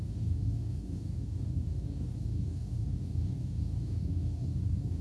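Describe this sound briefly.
Steady low rumble heard inside a car's cabin, with no distinct sounds on top.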